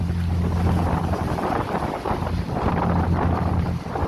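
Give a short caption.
Motor vessel under way at sea: the boat's engine hums steadily and low beneath the surging rush of water breaking and spraying along the hull, with wind buffeting the microphone.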